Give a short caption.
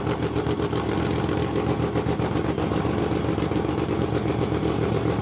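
Supercharged nitro-burning V8 of a nostalgia funny car idling steadily and loudly through open zoomie headers, with a rapid, even firing beat and no revs.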